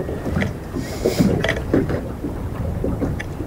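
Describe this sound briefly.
Small waves lapping and slapping irregularly against the hull of a small anchored boat.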